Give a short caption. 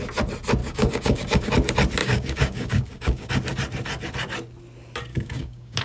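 Fingers rubbing and scraping stuck paper and transfer-tape residue off a strong-grip Cricut cutting mat.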